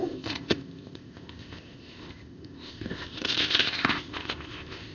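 Plastic fashion doll and toy dragon being handled: two light clicks in the first second, then a rustling, crinkling noise from about three seconds in.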